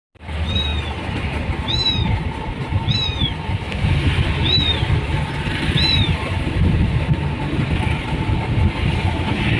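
A kitten mewing: five short, high-pitched mews about a second apart over a steady low rumble, then quieter. One sharp knock about two-thirds of the way through.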